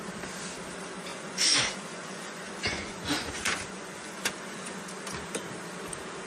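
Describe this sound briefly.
Honey bees buzzing steadily over an open hive. Wooden hive frames and a metal hive tool knock and scrape against the box.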